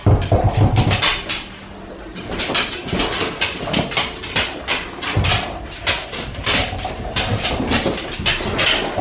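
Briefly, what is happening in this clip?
Dogs nosing and rolling a treat-stuffed rubber toy around a hardwood floor: a busy, irregular run of knocks, clicks and scuffles.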